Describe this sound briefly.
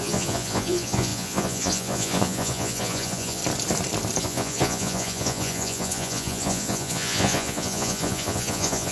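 Kesra flatbread cooking in a pan over a gas burner: a steady low hiss with faint crackling, and a few brief louder noises.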